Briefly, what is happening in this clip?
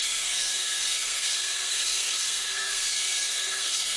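Variable-speed electric drill spinning a DIY honing tool in a cylinder bore of a Reliant 750cc engine block: a steady motor whine with the hone's stones scraping the bore, on the final honing pass.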